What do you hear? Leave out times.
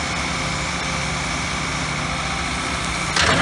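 Liebherr R904C crawler excavator's diesel engine running.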